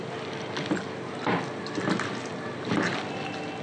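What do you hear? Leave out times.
A hand squishing and kneading raw chicken pieces in a wet spice marinade in a bowl.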